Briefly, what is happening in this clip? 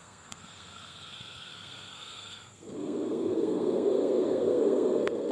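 King cobra hissing in low growls.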